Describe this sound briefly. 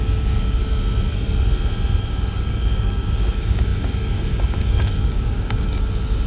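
Steady low rumble and hiss of running HVAC equipment, with scattered small clicks and taps from handling the valve actuator.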